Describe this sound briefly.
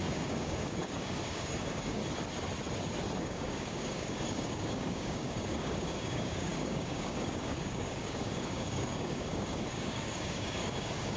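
Steady roar of an ATR 72 turboprop's engine running while the aircraft stands on the ground, with a thin high whine over it.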